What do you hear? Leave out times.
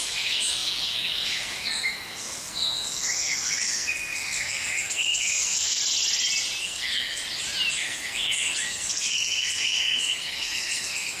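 Woodland birdsong chorus: many small birds chirping and singing over one another.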